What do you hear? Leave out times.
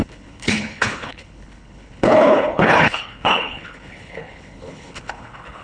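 Glass bottles being handled as a champagne bottle is opened.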